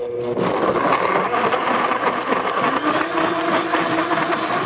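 Blendtec countertop blender kicking in and running hard, churning frozen banana and frozen watermelon with non-dairy milk into a smoothie. It comes on suddenly, builds over the first second, and then runs steadily.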